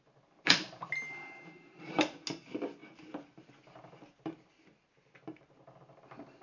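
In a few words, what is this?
handling objects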